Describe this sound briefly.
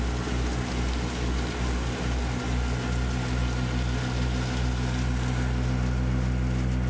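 Gehl silo blower, driven by a Case 830 tractor, running steadily at speed as the last of the chopped corn silage passes through its feed table and the table runs empty. It makes a steady mechanical hum with a rush of air over it.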